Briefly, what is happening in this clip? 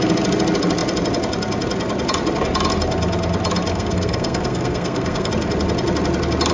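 JUKI MS-1190 double-needle chain stitch industrial sewing machine running at a steady speed, stitching a plain seam through cotton shirt fabric with a fast, even mechanical rattle of the needle bar and feed.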